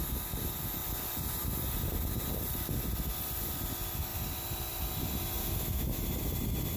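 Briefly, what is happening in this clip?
Pressure washer running steadily, its jet spraying grime off a weathered wooden boarding step, with the engine-like drone of the machine under the hiss of the spray.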